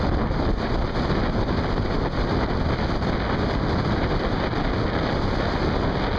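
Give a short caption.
Steady wind noise on the microphone mixed with the running and road noise of a motorcycle riding along at speed.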